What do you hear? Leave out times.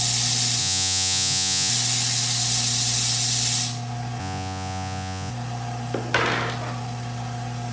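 A belt sander with an 80-grit belt runs with a steady motor hum.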